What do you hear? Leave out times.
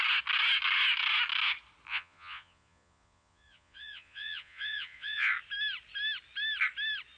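European roller calling.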